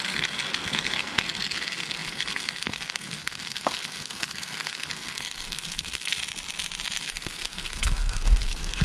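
Campfire crackling and hissing steadily, with scattered sharper pops, as cookware sits on the flames. A low rumble comes in near the end.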